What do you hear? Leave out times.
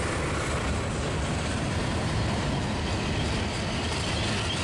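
Freight train cars rolling past close by in a steady loud rumble of wheels on rail.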